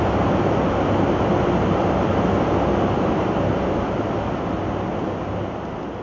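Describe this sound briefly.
Steady rush of airflow and jet engine noise inside an in-flight aerial refuelling tanker.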